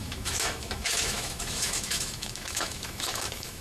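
Packaging crinkling and rustling in several short bursts as it is handled, the strongest just after the first second.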